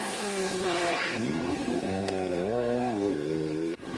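Sport motorcycle engine revving through a smoky burnout. It holds a steady pitch, climbs about one and a half seconds in, climbs again, then drops back near the end.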